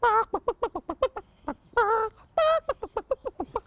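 A man imitating a chicken: quick runs of short clucks with two longer, wavering 'bawk' calls about two seconds in.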